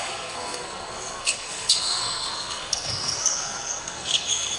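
Badminton rally on a wooden indoor court: several sharp racket strikes on the shuttlecock and squeaks of court shoes, over the steady background din of other games in a large hall.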